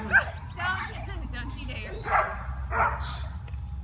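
Young children's high-pitched voices: short squeals and calls in separate bursts, the loudest pair right at the start and more about one, two and three seconds in.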